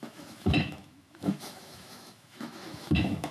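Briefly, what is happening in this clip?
A man breathing hard and sharply in time with swings of a diving weight belt used as a kettlebell.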